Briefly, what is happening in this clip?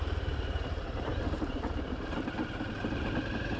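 Honda XR150L's single-cylinder four-stroke engine running under way, with wind noise.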